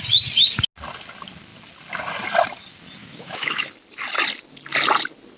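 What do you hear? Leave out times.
Birds chirping with short, quick up-and-down calls.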